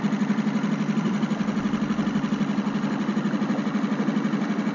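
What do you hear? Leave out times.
Small outboard motor pushing a dinghy, running steadily with a fast, even putter.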